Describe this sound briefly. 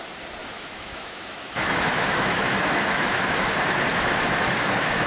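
Waterfall water rushing steadily over rock.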